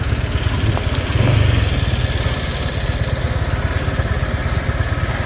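A small engine idling: a steady low rumble with a fast, even pulse.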